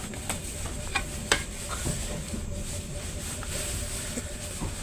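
Inside a Stadler FLIRT ER160 electric multiple unit: a steady low rumble with a thin high whine and a lower hum, broken by a few light clicks and knocks.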